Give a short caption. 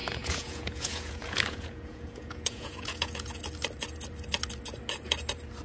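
Metal spoon scooping coarse granular potting mix and tipping it into a small pot around a succulent: a patter of small clicks as the grains fall.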